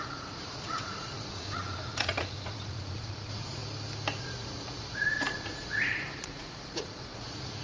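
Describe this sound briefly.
Scattered light metallic clicks as a bicycle pedal is tightened into the crank arm with a wrench, with a few short bird calls in the background.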